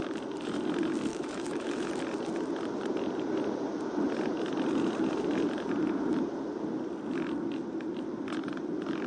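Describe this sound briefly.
Steady rushing airflow noise on the onboard microphone of a fixed-wing FPV RC plane gliding with its electric motor cut to zero throttle, with occasional crackles of radio static from the analogue video link.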